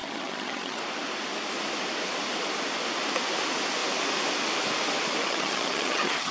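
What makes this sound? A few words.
ambient noise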